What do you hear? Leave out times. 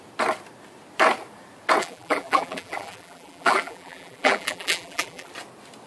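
Irregular sharp clicks and clacks of hard plastic from a toddler's Fisher-Price tricycle being handled and shifted about on concrete, coming in quick clusters.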